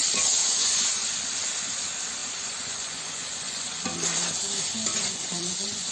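Chicken pieces in spice paste sizzling steadily in a kadai while a spatula stirs them. A few short scrapes of the spatula against the pan come about half a second in and again around four to five seconds in.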